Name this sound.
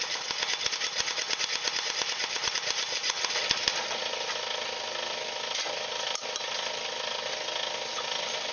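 power hammer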